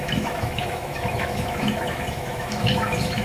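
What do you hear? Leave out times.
Water draining out of a fiberglass bathtub: a steady gurgling flow with irregular low glugs.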